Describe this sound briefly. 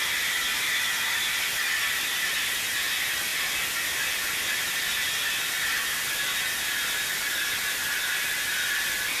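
Electric motor of a marble floor grinding and polishing machine running.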